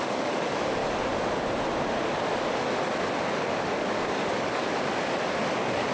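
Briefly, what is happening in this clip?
Steady wash of ocean surf breaking on a beach.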